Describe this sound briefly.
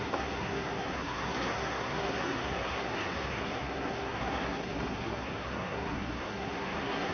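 Harbour water washing against a breakwater of concrete tetrapods, with wind on the microphone, over a low steady hum from a large container ship passing close by.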